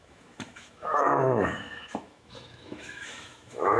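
A man's drawn-out groan falling in pitch, about a second in, with a couple of light clicks around it.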